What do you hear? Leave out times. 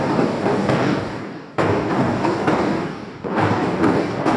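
An ensemble of Mashan huigu drums, large wooden barrel drums with mountain-buffalo-hide heads, struck with sticks, loud and ringing in the room. A few single heavy beats with long decays open.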